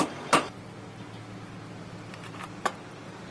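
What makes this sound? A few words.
hammer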